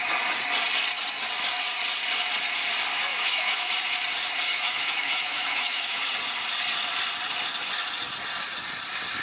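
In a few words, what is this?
steam train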